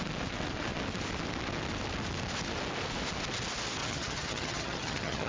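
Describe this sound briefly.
Heavy wind blast on an onboard camera microphone from a small underbone racing motorcycle at speed, with the bike's engine running hard underneath.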